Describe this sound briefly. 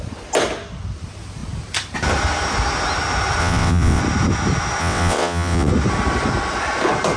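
Hand pop rivet gun setting aluminium sealed rivets.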